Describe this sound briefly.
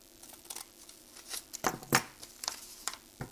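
Scissors making quiet, scattered snips through folded paper, with paper rustling as it is handled.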